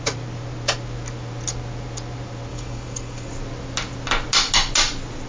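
Small, sharp metallic clicks of brass tweezers and a screwdriver touching parts of a Rolex calibre 3035 watch movement: a few scattered ticks, then a quick run of louder clicks about four and a half seconds in. A steady low hum sits underneath.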